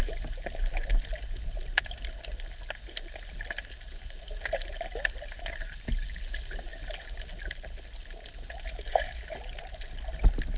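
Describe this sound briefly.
Muffled underwater water noise picked up by a camera held below the surface while snorkelling: a low rumble and sloshing of moving water.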